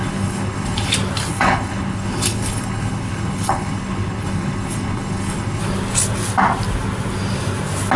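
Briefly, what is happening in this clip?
Scattered clinks and knocks of a metal spoon and hands against bowls as ice water is spooned into pie dough and the dough is pressed together by hand in a glass bowl.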